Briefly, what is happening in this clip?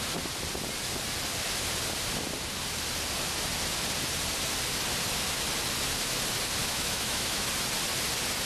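The Rhine Falls pouring into the river right beside the boat: a loud, steady rush of crashing white water.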